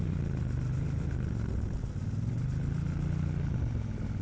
the sound of riding on a bonneville speedmaster motorcycle, such wind